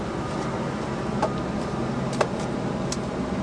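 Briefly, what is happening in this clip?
Steady hum of idling vehicle engines.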